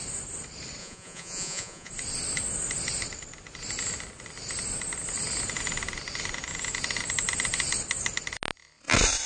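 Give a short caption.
Night insects chirping.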